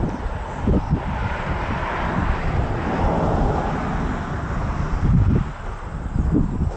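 Low, gusty wind rumble on the microphone of a camera carried on a pole while walking outdoors, with a few bumps from handling or steps. A softer rushing noise swells and fades in the middle.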